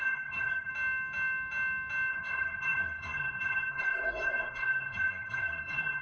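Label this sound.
train horn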